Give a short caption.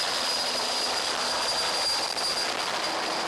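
Bell 206 JetRanger helicopter's Allison 250 turboshaft running at flight power, with a steady high turbine whine over loud rotor and exhaust noise as it lifts into a low hover.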